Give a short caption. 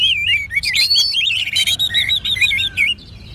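Orange-headed thrushes singing: rapid, varied whistled phrases in dense bursts, broken by short lulls several times, over a faint low steady hum.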